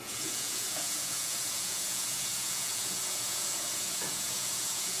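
Tap water running steadily into an empty water bottle, a constant hiss that starts just after the start.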